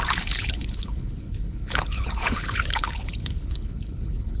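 Water splashing and trickling in a few irregular bursts, as from a paddle or a net being worked beside a small boat.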